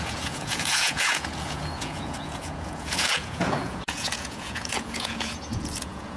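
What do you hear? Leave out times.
Green husks being torn and stripped off fresh ears of corn by hand.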